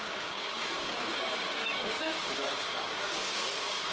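Indistinct murmur of children and adults talking in a crowded room, with scattered faint voice fragments and no clear words.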